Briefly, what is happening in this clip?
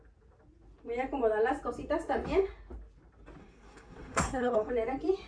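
Wind gusting and whistling outside the house, rising and falling in waves, with two sharp knocks from storage bins being set into a cube shelf.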